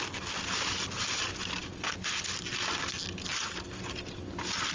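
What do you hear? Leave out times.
Black leather dress boots stomping on and grinding an egg carton against pavement: a dense, continuous run of crackling crunches and scrapes as the carton is crushed and torn apart.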